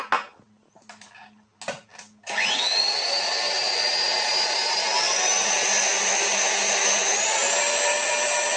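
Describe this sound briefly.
A few clicks and knocks as the head of an electric stand mixer is lowered into place.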